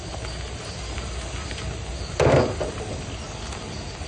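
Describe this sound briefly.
Large aluminium wok lid lifted off a wok of boiling broth.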